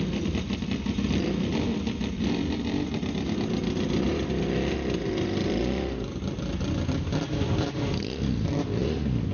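Two Yamaha XS650 air-cooled parallel-twin motorcycle engines running loud, the bikes pulling away one after the other; the sound lessens about six seconds in as they ride off.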